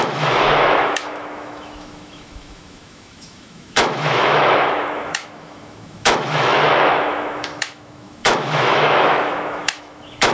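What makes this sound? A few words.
rifle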